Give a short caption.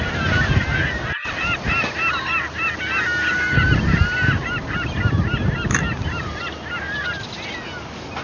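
A flock of birds calling over and over in short, wavy calls.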